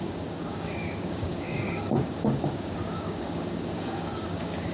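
Birds calling over a steady low background hum: two short, loud, harsh calls about two seconds in, with a smaller one just after, and a few faint high chirps.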